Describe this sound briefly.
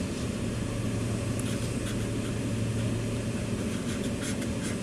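Steady running noise heard inside a commuter train carriage: a low hum over a rumbling haze, with a few faint ticks and rattles.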